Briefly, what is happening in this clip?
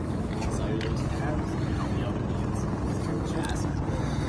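A steady low drone, like an engine running at a distance, with faint voices talking.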